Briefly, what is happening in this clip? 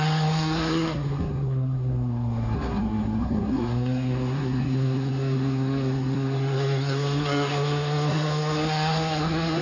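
Race car engine heard from inside the cockpit while lapping a short oval. It is held at high revs and creeps up in pitch along the straights.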